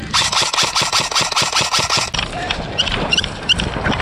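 An airsoft rifle fires a rapid, even string of about a dozen shots, roughly seven a second, ending about halfway through. Scattered fainter shots and clicks follow.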